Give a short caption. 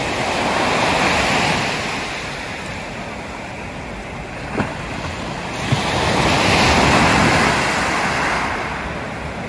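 Small waves breaking and washing up a pebble beach.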